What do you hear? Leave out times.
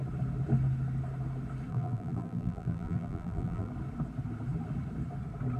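Bow wave rushing and splashing along the hull of a sailboat under way.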